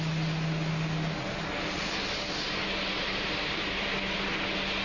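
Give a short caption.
Machinery of a snack pellet production line running: a loud, steady mechanical drone with a low hum underneath, from the dryer and the vibrating tray conveyor carrying corn-ring pellets.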